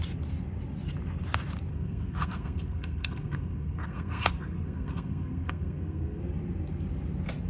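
A small plastic power bank handled in the fingers and set on a tabletop: scattered light plastic clicks and taps, the sharpest a little past the middle, over a steady low room hum.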